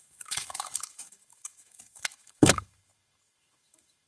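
Rustling handling noise and a few small clicks as a freshly landed pike is handled in a canoe, then one heavy thump about two and a half seconds in, the loudest sound.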